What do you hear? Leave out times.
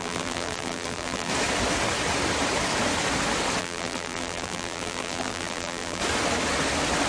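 Mountain valley stream rushing steadily, an even, unbroken hiss of flowing water.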